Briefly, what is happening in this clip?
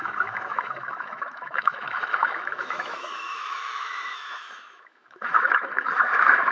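Scuba regulator breathing underwater: exhaled air bubbles rushing and crackling past the microphone.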